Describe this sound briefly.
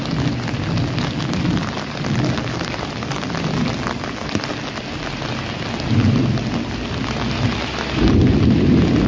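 Thunder rumbling over steady rain.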